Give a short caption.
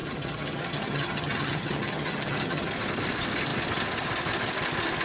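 Vintage stationary engines running steadily at idle.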